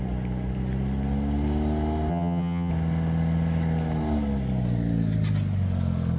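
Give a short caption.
Lada Niva engine running and revving.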